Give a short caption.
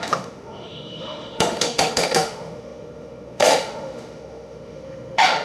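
Kitchen handling clatter around a blender: several separate sharp clinks and knocks of containers and utensils being moved and set down.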